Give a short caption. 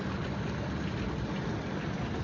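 Small hailstones falling steadily: an even hiss with occasional sharper ticks of stones striking hard surfaces.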